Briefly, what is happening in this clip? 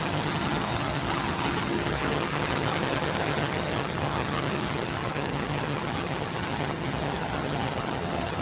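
Steady rushing noise of flowing floodwater, its tone shifting a couple of times along the way.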